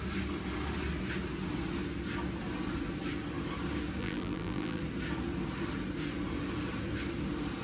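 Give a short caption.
Rotating drum roaster running with a steady machine drone, chickpeas tumbling and rattling inside the turning drum.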